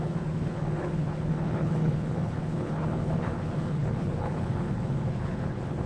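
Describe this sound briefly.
Grumman F8F Bearcat's radial piston engine and propeller in flight: a steady low drone that holds at a fairly even level.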